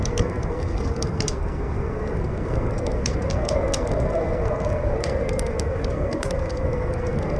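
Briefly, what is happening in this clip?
Campfire crackling with frequent sharp pops, under a howling wind whose whistling pitch wavers slowly up and down over a steady low rush.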